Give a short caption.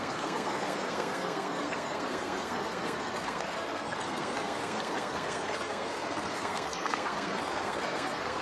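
Steady rain: an even hiss of many falling drops.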